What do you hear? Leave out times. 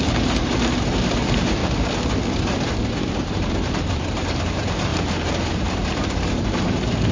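Car tyres hissing on wet asphalt and rain pattering on the windshield, heard from inside a moving car over a steady low road rumble.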